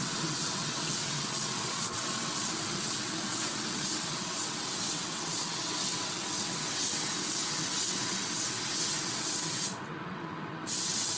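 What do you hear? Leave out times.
Gravity-feed paint spray gun hissing steadily as compressed air atomises the paint.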